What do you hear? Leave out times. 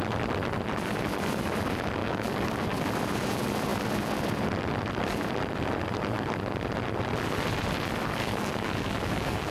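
Steady hum of a Phantom Vision 2+ quadcopter's motors and propellers in flight, mixed with rushing wind noise on the microphone.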